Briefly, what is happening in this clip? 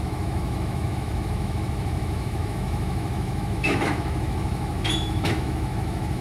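Engine of a Fahr M44 combine harvester idling steadily, with a few short sharp knocks from the trailer ramps being handled.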